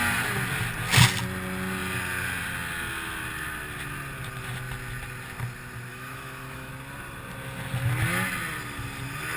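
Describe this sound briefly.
Tuned 2008 Ski-Doo Summit 800 cc two-stroke snowmobile engine revving up and down as the sled ploughs through deep powder.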